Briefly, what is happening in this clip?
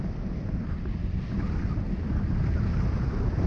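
Wind noise from the airflow over a hang glider in gliding flight buffeting the wing-mounted camera's microphone: a loud, steady low rush that swells and eases irregularly.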